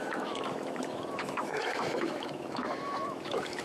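Water splashing and sloshing around a plastic kayak and its paddle as it moves over rippled lake water, with a few louder irregular splashes.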